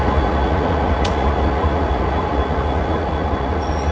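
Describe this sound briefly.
Freight cars moving in a railyard.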